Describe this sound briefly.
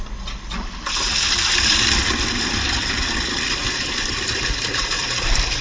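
Water gushing from a sump pump's PVC discharge pipe into a plastic 5-gallon bucket, pumped by a Zoeller M53 sump pump that has just been plugged in. A few clicks come first.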